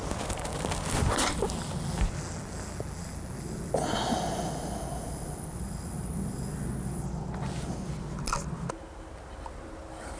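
A full-power distance cast with a 13 ft carp rod: a sharp swish about one and a half seconds in, then a steady high hiss of braided line running off the reel's spool for several seconds, with low wind rumble. A single sharp snap comes near the end.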